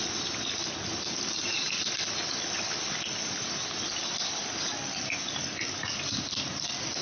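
Batter balls deep-frying in hot oil in a wide black pan, sizzling steadily with many small scattered pops and crackles.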